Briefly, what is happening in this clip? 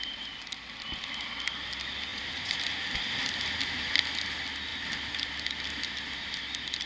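Rain and wind crackling on the microphone of a camera mounted on a motorcycle, with a faint low engine hum underneath.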